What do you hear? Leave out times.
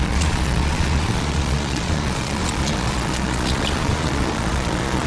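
Level crossing barriers rising.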